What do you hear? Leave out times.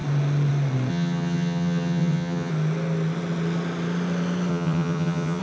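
International Harvester farm tractor's diesel engine working hard under load while pulling a weight-transfer sled.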